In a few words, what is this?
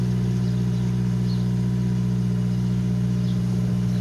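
car exhaust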